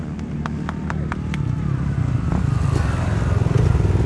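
Dirt bike engines running in a group, a throbbing low rumble that grows louder toward the end. A few sharp clicks come about a second in.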